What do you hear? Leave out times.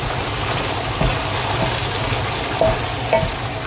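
Chicken pieces sizzling in hot oil with onions and tomatoes, stirred and scraped with a wooden spatula.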